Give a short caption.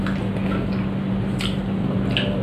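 A person eating rice by hand: wet, squishy mixing of food on the plate, chewing and finger-licking smacks, heard as scattered short clicks over a steady low hum.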